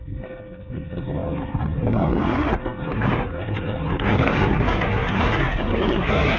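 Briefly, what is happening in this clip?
Wind rushing over a helmet-camera microphone on a downhill mountain bike run, mixed with the knocks and rattle of the bike over rough trail.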